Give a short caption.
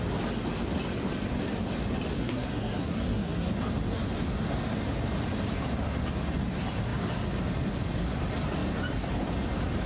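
Freight train cars, including empty centerbeam flatcars, rolling past close by: a steady noise of steel wheels running on the rails.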